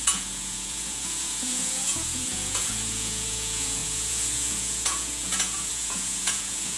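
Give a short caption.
Chicken pieces sizzling on a hot flat steel griddle while a metal spatula scrapes across the plate to turn and gather them, with several sharp scraping clicks along the way.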